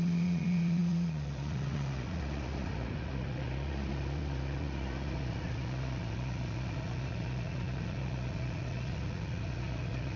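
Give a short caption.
2008 Arctic Cat 250 ATV engine running hard at speed.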